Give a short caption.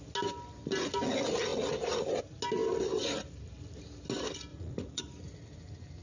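A metal spoon stirring and scraping thick spice masala frying in oil in a metal pot, with clinks of the spoon against the pot.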